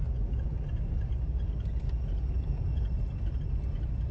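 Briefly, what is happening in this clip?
A car driving, heard from inside the cabin: a steady low rumble of engine and road noise.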